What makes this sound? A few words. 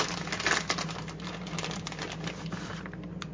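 plastic bag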